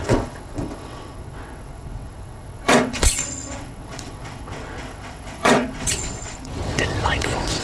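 Airsoft rifle firing three sharp single shots: two in quick succession about two and a half seconds in, then one more about three seconds later, the first and last each trailing a brief metallic ring.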